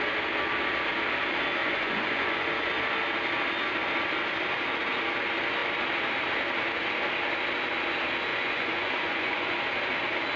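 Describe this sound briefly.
Homemade turbocharger-based turbojet running steadily on a test stand: a loud, even jet roar with a steady whine over it.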